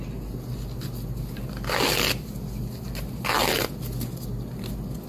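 Green self-adherent bandage wrap being pulled off its roll and wound around a forearm, heard as two short peeling sounds, each under half a second, about two and three and a half seconds in, over a steady low hum.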